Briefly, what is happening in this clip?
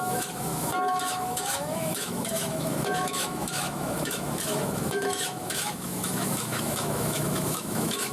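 Fried rice sizzling in a wok while a metal spatula scrapes and clacks against the pan in quick, repeated strokes, with short metallic rings from the wok.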